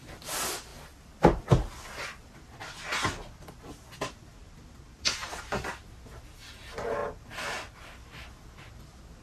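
Desk handling sounds: two sharp knocks about a second in as objects are set down on the wooden tabletop, then a hardcover notebook opened and its pages turned with several soft paper rustles.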